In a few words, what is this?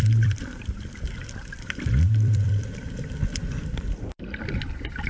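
underwater water noise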